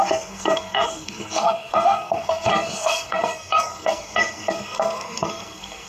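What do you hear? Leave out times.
Wooden spatula knocking and scraping against a non-stick pan, a quick run of sharp taps as white sauce is scraped out onto pasta.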